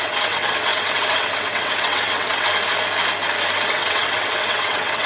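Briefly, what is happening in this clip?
Milling machine spindle running at speed with a small drill in the chuck.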